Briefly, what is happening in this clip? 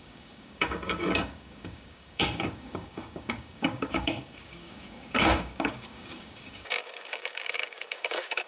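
Glass pane being handled and set down over plastic spacers and bolts on a clock face: scattered light clicks and knocks of glass on plastic.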